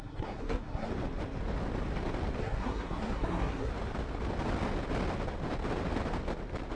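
Heavy wind buffeting an action-camera microphone on a moving motorcycle in a dust storm, a steady rushing roar with the bike's engine running beneath it.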